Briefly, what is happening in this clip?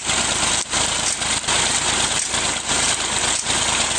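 Fiat 480 tractor's three-cylinder diesel engine running steadily under load, driving two tubewell pumps through long flat belts and a shaft.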